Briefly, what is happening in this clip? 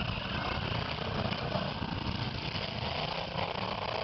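V8 demolition-derby cars running hard and ramming each other, with a large crowd's voices over them.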